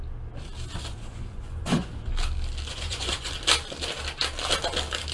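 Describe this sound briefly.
Foil trading-card pack wrapper crinkling as it is handled and torn open.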